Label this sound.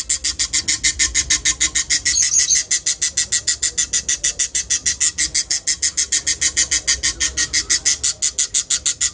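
budgie chick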